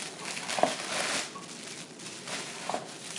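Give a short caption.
Crinkling and rustling handling noise in a small room, with irregular light clicks and knocks scattered throughout.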